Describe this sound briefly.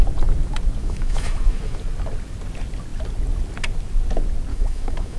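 Wind buffeting the microphone as a steady low rumble, with small waves lapping against a boat hull. A few light clicks and taps are scattered through it.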